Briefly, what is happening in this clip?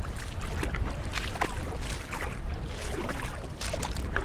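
Shallow sea water lapping and splashing among the rocks of a tidal shore, many small sharp splashes and trickles over a steady low rumble.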